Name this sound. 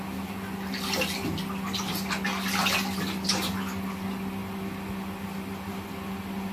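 water splashing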